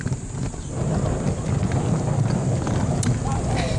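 Small wheels of a rolling suitcase rumbling and clicking over paved ground as it is pulled along.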